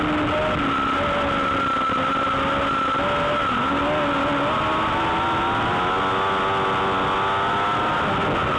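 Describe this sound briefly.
Dwarf race car's motorcycle engine heard from inside the car at racing speed.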